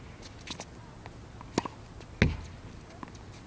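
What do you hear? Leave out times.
Tennis ball hit back and forth against a practice backboard with a racket.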